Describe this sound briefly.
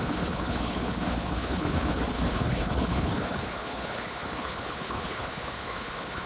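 Wood-Mizer LT40 band sawmill's engine running steadily.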